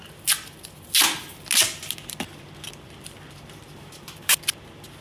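Duct tape being pulled off the roll and torn in short rips, the two loudest about a second in, with smaller rips and crackles around them.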